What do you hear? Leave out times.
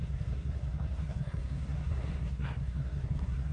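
Mercedes-AMG G63's twin-turbo V8 running at low revs with a steady, evenly pulsing burble as the SUV crawls slowly across a muddy side slope.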